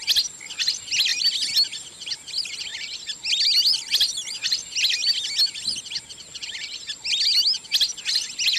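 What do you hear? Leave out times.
Recorded wild duck calls played as a hunting lure.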